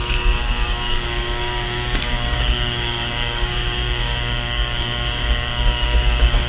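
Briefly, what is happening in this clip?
Steady electric motor hum made of several overlapping tones, some of them pulsing on and off, with irregular low rumbles and a few small knocks.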